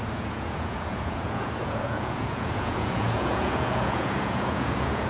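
Steady road traffic noise: a continuous low rumble of cars driving past.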